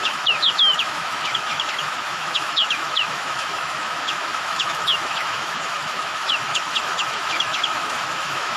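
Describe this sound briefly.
White-eye (pleci) twittering in quick runs of short, high chirps, with brief lulls. This is the rapid 'ngriwik' lure call used to set other white-eyes singing. Underneath is a steady hiss of rain.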